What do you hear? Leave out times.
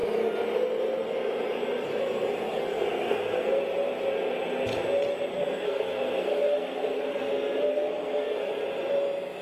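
Hydraulic pump of a Huina (Kabolite) K970 1/14 scale RC excavator running continuously: a steady whine whose pitch dips and rises as the boom, arm and bucket are worked.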